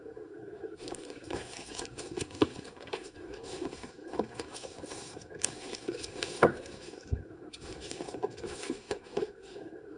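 Plastic shrink wrap being torn and crinkled off a metal lunch box tin. The rustling starts about half a second in, carries several sharp clicks, pauses briefly about seven and a half seconds in, and stops shortly before the end.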